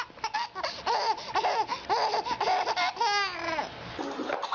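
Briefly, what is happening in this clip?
Babies laughing hard, with high, squealing belly laughs and giggles.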